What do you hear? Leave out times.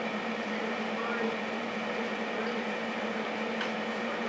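Steady hum of aquarium equipment running, with faint water hiss.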